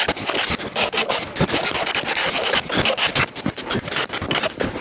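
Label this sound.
handling noise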